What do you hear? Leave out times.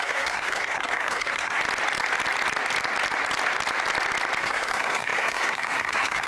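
Crowd applauding.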